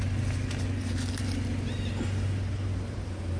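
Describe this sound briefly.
Steady low mechanical hum, with scattered dry crackles and clicks from the leaf litter.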